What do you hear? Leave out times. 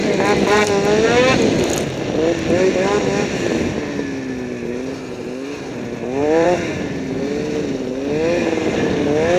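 Ski-Doo snowmobile engine revving up and down over and over.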